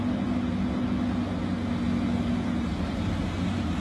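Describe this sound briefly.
Heavy excavator diesel engines running steadily, a constant low drone with a held hum over it.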